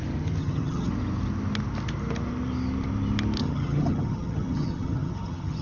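A motor vehicle's engine running: a steady low hum whose pitch drifts slightly, with a few light clicks over it.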